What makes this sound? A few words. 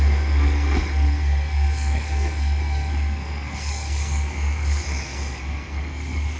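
train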